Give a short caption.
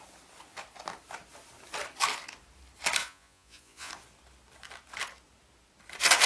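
Repeated scrapes and clicks of someone trying to strike a light.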